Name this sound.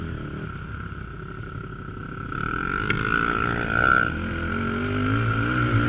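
motorcycle engine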